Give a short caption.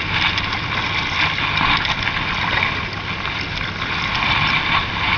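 Double-bladed kayak paddle dipping and splashing in lake water, faint, with the loudness swelling and easing stroke by stroke and a few light clicks from the paddle and the boat.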